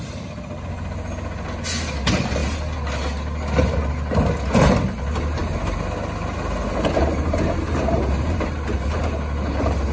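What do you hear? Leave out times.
Garbage truck on a recycling collection route: its diesel engine running, with air brake hisses and scattered clanks and knocks.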